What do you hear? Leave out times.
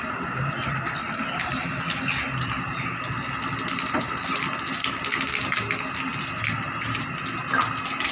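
Water running from a garden hose and splashing over a motorcycle, with a steady hum underneath.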